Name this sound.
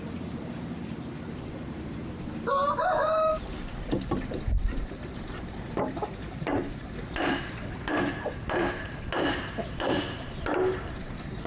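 wood knocking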